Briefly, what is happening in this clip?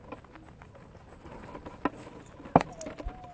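Puppies moving about on puppy pads and floor: scattered light pattering and clicks of paws.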